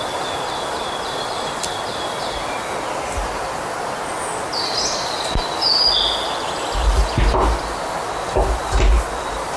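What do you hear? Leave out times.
Chef's knife chopping dates on a bamboo cutting board: irregular sharp knocks of the blade hitting the wood, over a steady background hiss.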